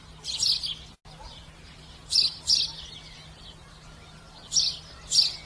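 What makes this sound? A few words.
bird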